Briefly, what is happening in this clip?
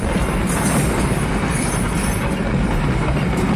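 Freight train of empty flat wagons rolling past close by: a loud, steady rumble of steel wheels on the rails.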